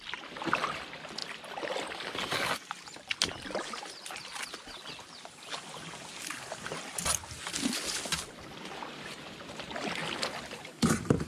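Kayak paddling through a narrow, overgrown swamp channel: irregular paddle splashes and drips mixed with grass and branches brushing and scraping against the kayak, with scattered clicks and a louder thump near the end.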